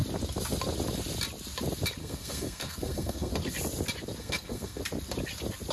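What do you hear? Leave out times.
Food stir-frying in a hot wok: steady sizzling, with the metal spatula clicking and scraping against the pan many times.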